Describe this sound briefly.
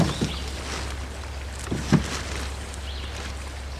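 Stream water running over riffles.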